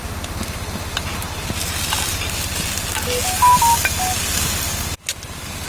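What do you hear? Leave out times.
Eggs frying in a steel pan on a gas camp stove: a steady hiss with light sizzling and scattered crackles.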